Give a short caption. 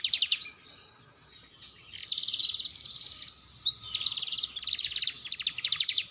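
Domestic canary singing.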